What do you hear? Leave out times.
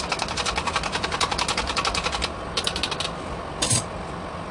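Fork whisking beaten egg in a small glass bowl.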